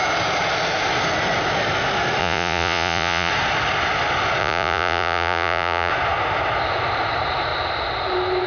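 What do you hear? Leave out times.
Airbus A321-231 airliner's two IAE V2500 turbofan engines landing: a jet whine and rush that builds steadily as it approaches.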